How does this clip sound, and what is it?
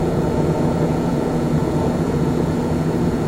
Fridge compressor quietly humming.
recorded with zoom h4n unprocessed
ambient, appliance, background, compressor, fridge, hum, kitchen, noise, refrigerator